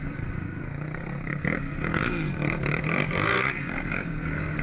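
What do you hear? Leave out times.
Sport ATV engine running and revving up and down while riding over a dirt track, with frequent sharp knocks and buffeting on the microphone.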